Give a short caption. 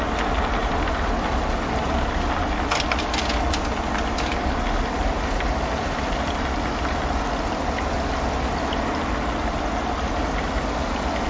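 A fresh batch of chicken wings deep-frying in hot oil in a cast iron pot: a steady bubbling sizzle with scattered sharp crackles and pops, over a steady low rumble.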